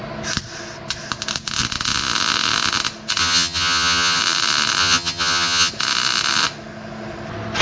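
Welding arc crackling as tack welds are put on an exhaust pipe joint to seal an exhaust leak: a few short bursts about half a second in, then a longer run broken by brief pauses that stops about six and a half seconds in.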